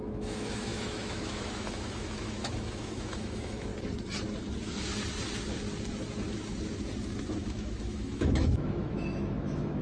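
Fish wrapped in grape leaves sizzling on a hot grill grate: a steady hiss with a few light clicks. About eight seconds in there is one loud, short thump, and the sizzle then drops away.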